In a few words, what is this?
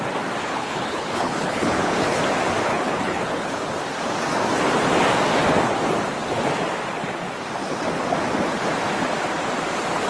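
ocean waves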